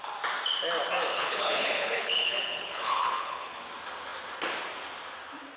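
Plastic table tennis ball bouncing a few times on the table between points, each bounce a sharp click with a short ping, with voices in the background.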